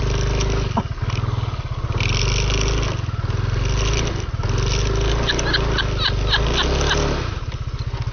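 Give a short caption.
Yamaha motor scooter's engine running under light throttle, ridden slowly over a rough, rutted dirt road.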